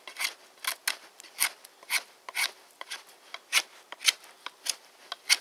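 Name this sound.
knife whittling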